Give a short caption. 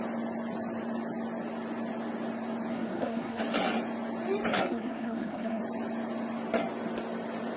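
Hollow plastic rings of a toddler's ring-stacking toy knocking and clacking as they are picked up and dropped onto the toy's cone.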